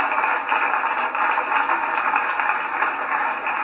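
Studio audience applauding steadily after a punchline.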